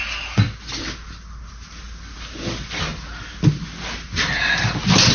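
Handling noise as a nylon ratchet strap is fed around an ATV tire to seat its bead: rustling of the strap with three sharp knocks, the loudest near the end.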